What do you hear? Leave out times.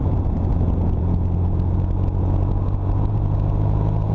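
Dodge Neon SRT-4's turbocharged 2.4-litre four-cylinder running through a side-exit exhaust while driving, with a heavy low rumble.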